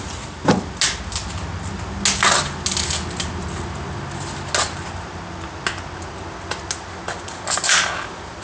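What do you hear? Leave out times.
A thread repair kit being opened and its parts handled: irregular clicks, taps and rattles.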